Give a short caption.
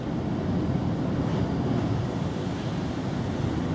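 Wind buffeting the microphone outdoors: a steady low rumbling noise with no let-up.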